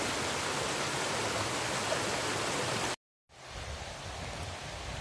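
Shallow river rushing steadily over rocks in small rapids. It cuts off abruptly about three seconds in, and a quieter low rumble follows.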